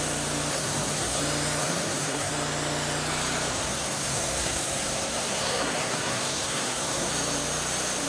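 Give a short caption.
Wood-Mizer LT40 band sawmill running under load, its engine droning steadily and the band blade hissing through a large pecan log.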